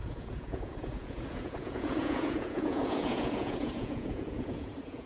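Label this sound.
freight train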